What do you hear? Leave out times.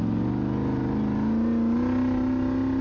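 Toyota 1UZ-FE V8 engine of an off-road buggy, heard from on board while driving.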